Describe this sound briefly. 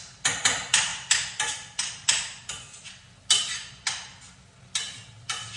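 A cooking utensil striking and scraping a pan as it chops up ground meat cooking there.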